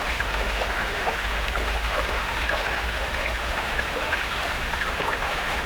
Utena, Lithuania, a river, binaural